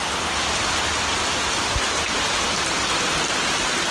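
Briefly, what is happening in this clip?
Rain falling steadily on shallow floodwater, an even hiss throughout.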